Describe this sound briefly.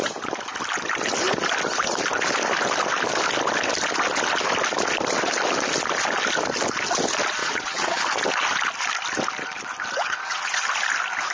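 Water rushing and splashing against the hull and hydrofoil of a radio-controlled Mini40 trimaran under way, heard close up from on board: a dense, crackling spray noise that swells and eases.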